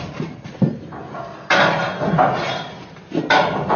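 Steel cattle crush clanking with a cow held inside: a few sharp metal knocks with a short ring, the loudest about halfway through and near the end.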